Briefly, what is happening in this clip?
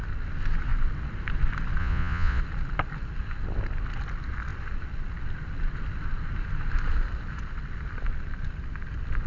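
Mountain bike riding fast down a gravel and dirt trail: tyres crunching and rumbling over stones, the bike rattling with sharp knocks over bumps, and air rushing over the camera microphone. It gets louder on the rougher, faster stretches.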